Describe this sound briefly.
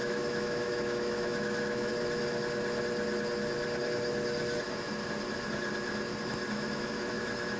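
Electric potter's wheel running with a steady hum, several fixed tones over a faint hiss.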